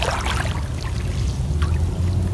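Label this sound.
waves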